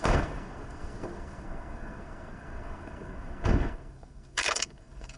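Two car doors shut, one about a quarter second in and the second about three and a half seconds later, each a single solid thunk. A short rustle follows near the end.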